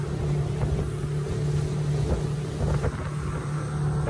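Motorboat engine running at a steady pitch while the boat is underway, with wind buffeting the microphone.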